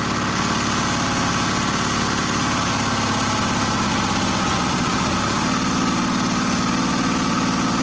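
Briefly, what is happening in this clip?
Wood-gas-fuelled generator engine running unevenly and nearly stalling on gas over-enriched by oil fed into the gasifier's air intake.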